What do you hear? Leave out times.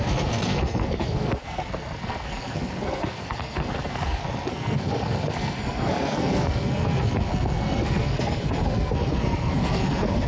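LHB passenger coaches running at speed, heard at an open door: a steady rumble and rush of wheels on rail.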